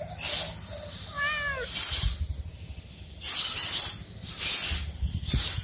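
Domestic cat giving one short meow about one and a half seconds in, its pitch rising slightly and then falling, among repeated brief bursts of rustling noise.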